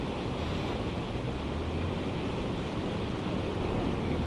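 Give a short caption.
Ocean surf breaking and washing up the beach, a steady rushing wash, with wind on the microphone.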